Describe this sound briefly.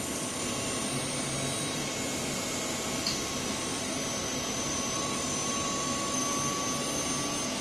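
City bus idling at a stop: a steady engine hum with a thin high whine.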